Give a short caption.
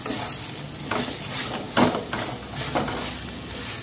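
Wooden spatula stirring and scraping a thick spiny gourd paste around a hot non-stick kadai, in uneven strokes over a light sizzle of frying.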